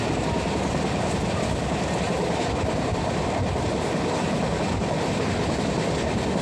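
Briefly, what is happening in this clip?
Train running at speed, heard from on board.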